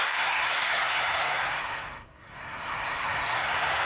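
A steady rushing, hiss-like noise that fades to a brief dip a little past halfway and then swells back to its earlier level.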